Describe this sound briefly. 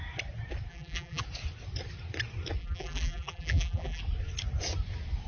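Close-up eating sounds: wet lip smacks and chewing of shrimp in sauce, with many short sharp clicks scattered throughout over a low rumble.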